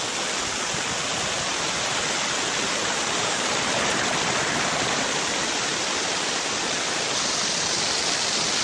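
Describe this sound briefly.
Waterfall cascading over rocks: a steady, dense rush of falling water. Its level and tone shift abruptly a few times.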